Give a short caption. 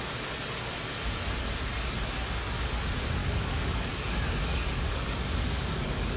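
Simulated rainforest rainstorm: a steady loud hiss of pouring rain and a waterfall.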